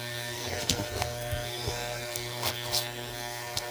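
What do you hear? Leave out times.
Electric hair clippers buzzing steadily as they cut hair at the back of the neck and head, with a few brief ticks along the way.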